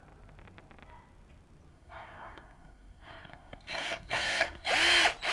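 Xenon CDD 505 cordless drill-driver turning a screw into wood through a flexible shaft extension. A few faint handling clicks come first. From about three and a half seconds in there are three short trigger bursts, each motor whine rising in pitch, and the drill then runs steadily near the end.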